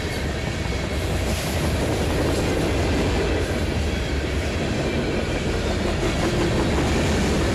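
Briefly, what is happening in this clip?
CSX freight train's tank cars and covered hopper cars rolling past, with a steady rumble and wheels clicking regularly over the rail joints.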